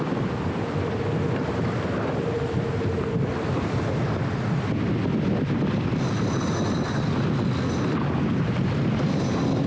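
Wind buffeting the microphone over the steady rush of water along the hull of a sailboat under way, a loud, even noise with no breaks.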